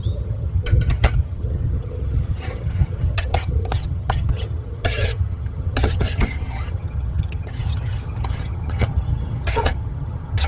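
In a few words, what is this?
spoon stirring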